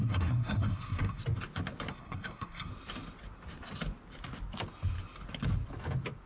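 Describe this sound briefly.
Robertson screwdriver backing out the small screws that hold an old speaker in a van's door panel: irregular small clicks and scrapes.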